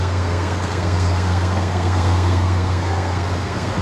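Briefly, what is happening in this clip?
Diesel engine running at a steady low idle, a deep hum under a wash of noise on an enclosed ferry vehicle deck.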